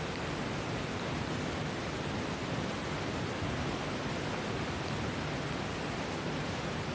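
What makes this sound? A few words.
hiss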